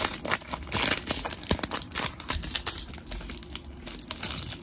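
Foil wrapper of a Panini Chronicles Draft Picks trading-card pack being torn open and crinkled in the hands: a rapid run of crackles, loudest about a second in.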